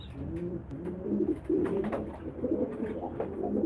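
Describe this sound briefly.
A flock of domestic pigeons cooing continuously, many overlapping coos.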